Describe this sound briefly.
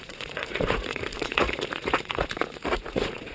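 Mountain bike moving over rocky ground and loose scree: tyres crunching on gravel and the bike rattling in many short clicks and knocks.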